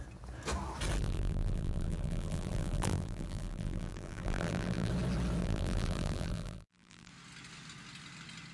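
Lifted 1970s Ford pickup truck's engine running loudly with a deep rumble, surging as the truck pulls away. About six and a half seconds in it cuts off suddenly to a much quieter engine sound as the truck drives along.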